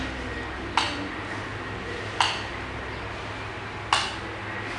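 Three sharp clanking knocks, about a second and a half apart, each dying away quickly, over a faint steady hum.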